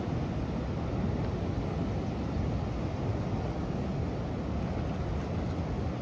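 Swollen floodwater pouring over a weir and churning below it: a steady, even rush of water.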